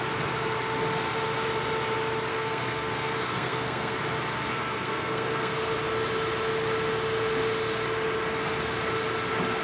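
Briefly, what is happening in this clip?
High-reach demolition excavator working, its engine and hydraulics running with a steady whine.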